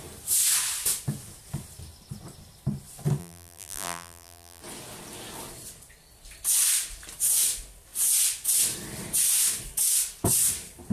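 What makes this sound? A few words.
broom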